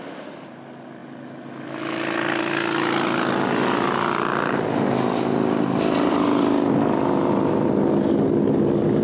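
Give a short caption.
Yamaha FZ-07 motorcycle's parallel-twin engine running steadily under way, with wind rush.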